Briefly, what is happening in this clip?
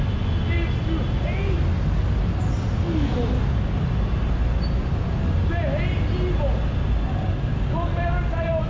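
Steady low rumble of heavy city street traffic, with scattered voices of people nearby.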